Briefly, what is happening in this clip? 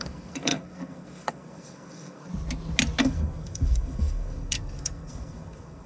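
Irregular metallic clicks and clinks as a socket wrench on a long extension knocks against engine parts while being worked onto a hidden bolt, under a low background rumble.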